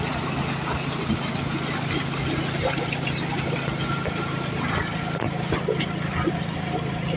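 An engine running steadily with an even low hum, and a single sharp knock about five and a half seconds in.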